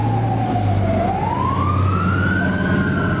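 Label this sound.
siren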